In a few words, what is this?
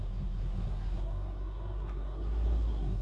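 forklift engine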